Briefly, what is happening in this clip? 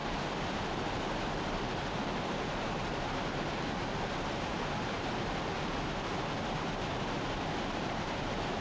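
Steady rushing of a rocky mountain stream and small waterfalls cascading over boulders.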